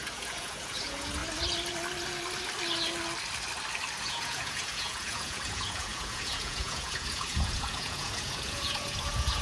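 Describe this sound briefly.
Water trickling steadily into a garden pond, with birds chirping and trilling now and then.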